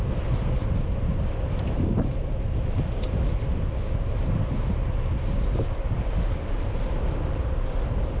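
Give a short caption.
Wind buffeting the microphone during a fast bicycle descent, a loud, steady rush with a constant hum underneath.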